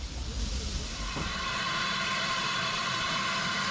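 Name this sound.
steam whistle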